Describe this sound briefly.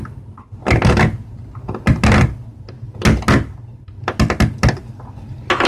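A sharp knife blade carving into a piece of bone.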